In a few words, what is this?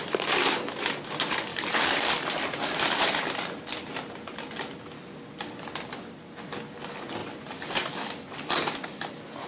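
plastic bag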